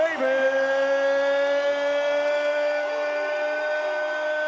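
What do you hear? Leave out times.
A ring announcer's voice over an arena PA calling out the boxing match winner in a drawn-out style.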